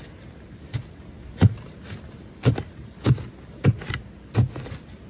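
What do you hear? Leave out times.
A hand tool digging into the ground.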